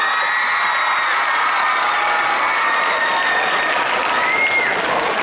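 Audience applauding and cheering, with long high-pitched shouts over the clapping.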